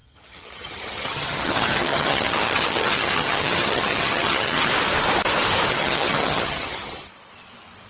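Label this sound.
waves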